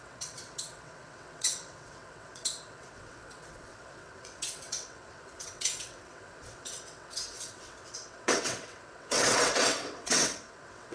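Kitchen dishes and cutlery clinking and knocking as they are handled, in scattered short knocks, with a louder run of clattering about eight to ten seconds in.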